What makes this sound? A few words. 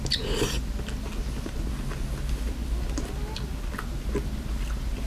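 eating noodles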